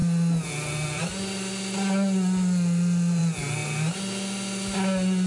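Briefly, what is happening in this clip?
Flex-shaft rotary tool (micro-grinder) running at high speed with a small drill bit, boring holes one after another in a plastic pipe.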